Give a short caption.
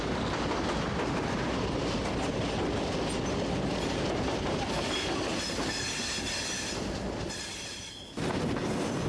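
Passenger train running over a steel viaduct, heard from on board: a steady rumble of wheels and clatter of the rails.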